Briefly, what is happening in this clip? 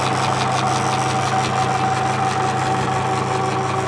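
Old film projector running: a steady motor hum with a fast, even clatter of its film mechanism.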